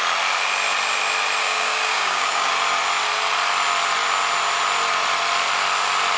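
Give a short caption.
Electric jigsaw cutting through a wooden board with a newly fitted blade.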